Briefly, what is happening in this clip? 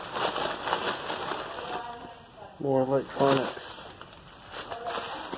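Nylon and plastic bags rustling and crinkling as their contents are rummaged through by gloved hands, with scattered clicks and knocks of items being moved.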